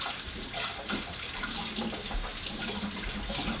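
Kitchen tap running: a steady hiss of water.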